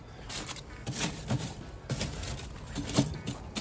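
Lump charcoal clinking and shifting as wood chunks are pushed down into the coals of a kamado grill by hand and with a metal tool: a string of irregular knocks and scrapes.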